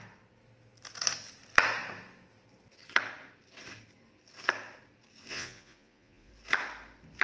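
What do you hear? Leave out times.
Chef's knife cutting an onion on a wooden cutting board: each stroke a crisp cut through the onion ending in a knock on the board.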